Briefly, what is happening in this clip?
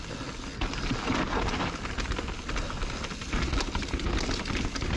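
2021 Propain Spindrift mountain bike descending a steep dirt and rock trail, heard from a camera on the rider: a steady rush of tyre and wind noise, dense with small knocks and rattles as the bike runs over stones and roots.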